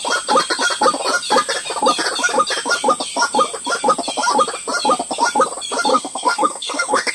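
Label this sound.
waterhen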